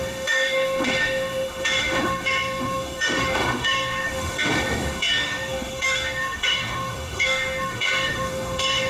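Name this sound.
steam whistle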